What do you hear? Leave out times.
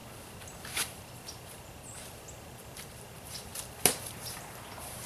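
Scattered light knocks, taps and scuffs of rigid foam-board insulation covers being lifted off wooden beehives and set down, with footsteps on grass and leaves.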